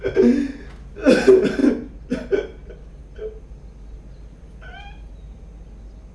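A person coughing hard a few times in quick succession, the loudest cough about a second in, followed by a short rising vocal sound about four and a half seconds in.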